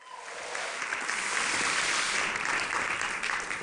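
Audience applauding, fading in from silence just after the start and dying down near the end.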